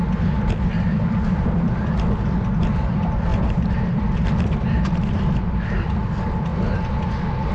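Wind buffeting the microphone of a bicycle-mounted camera while riding at speed, with frequent sharp rattles and clicks from the bike jolting over rough, patched pavement.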